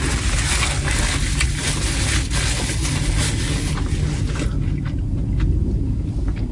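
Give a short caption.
Close-up chewing of a mouthful of sub sandwich, soft bread with lettuce and tomato, with many small wet mouth clicks over a steady low rumble.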